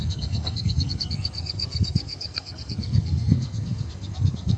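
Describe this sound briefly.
Chirping from small field creatures.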